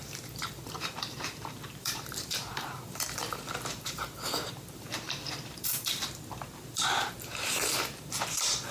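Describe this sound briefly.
Boiled corn on the cob being bitten and chewed close to the microphone: irregular crunching bites and chewing, some sharper clicks among them.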